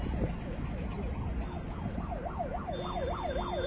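A yelping siren rises and falls in pitch about three times a second over the low rumble of road traffic. It grows louder about three seconds in, joined by a steady high tone.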